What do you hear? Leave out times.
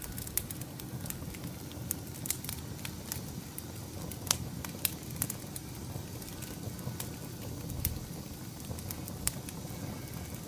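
Wood fire burning in a small fire pit, with a steady low rush and sharp crackles and pops scattered throughout.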